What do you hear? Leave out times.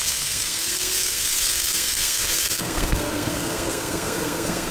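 Raw chicken breasts sizzling in hot oil in a nonstick frying pan.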